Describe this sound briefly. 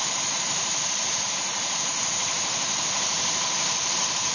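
Siphon-feed compressed-air spray gun hissing steadily as it sprays wood finish.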